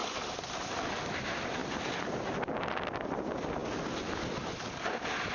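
Wind rushing over the microphone as the camera moves fast down a snowy slope, mixed with a steady scraping hiss of snow sliding underfoot.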